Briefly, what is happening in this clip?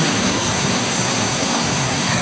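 Outdoor natural ambience.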